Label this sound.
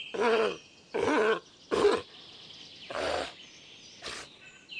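kitten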